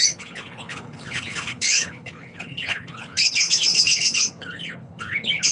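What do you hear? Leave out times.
Budgerigars squawking and chirping.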